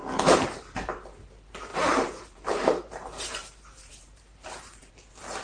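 Packaging being opened by hand: a handful of short rustling, scraping swishes of plastic and cardboard as a box of action-camera accessories is unpacked.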